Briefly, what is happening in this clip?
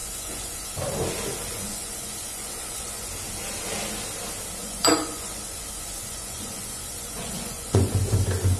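Chopped onions and split green chillies frying in oil in an aluminium pot, a steady sizzle. Over it come a few sharp knocks and clinks of kitchen utensils.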